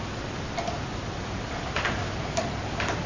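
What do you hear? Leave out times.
Computer mouse clicking, a dozen or so short sharp clicks at uneven intervals over a faint steady hiss.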